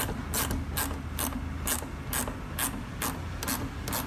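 10 mm ratchet ring spanner clicking in a steady rhythm, about two and a half strokes a second, as it does up a nut on a bolt held with an Allen key.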